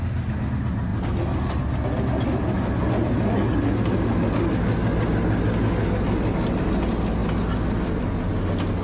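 Diesel locomotive passing close by with its engine running in a loud, steady low drone, hauling wooden passenger carriages, with faint clicks of the wheels on the rails.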